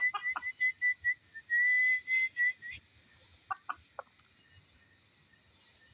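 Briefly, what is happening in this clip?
Red junglefowl roosters clucking in rapid, sharp calls.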